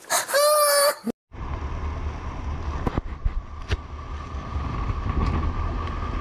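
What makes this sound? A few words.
boat engine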